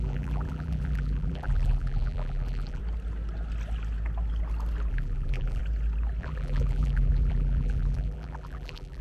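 Water sounds from a sea canoe gliding on calm water, with light splashes and drips. Under them is a steady low rumble that swells and falls, dropping away sharply near the end.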